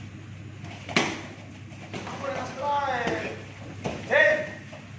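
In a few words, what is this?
strike impact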